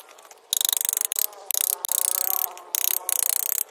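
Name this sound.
wood scraping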